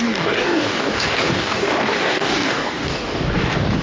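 Lake water splashing and lapping, with many small sharp splashes, and wind buffeting the microphone that builds to a low rumble in the last second or so.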